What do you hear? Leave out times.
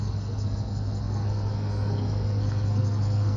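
Steady insect chirring in a high band.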